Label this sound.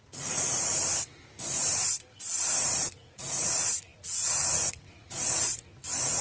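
airbrush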